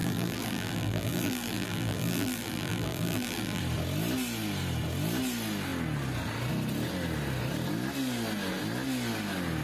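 Honda X-Blade's 160 cc single-cylinder four-stroke engine being revved in repeated throttle blips, about once a second, its pitch rising and falling each time. It runs smoothly, a sign of an engine in good condition.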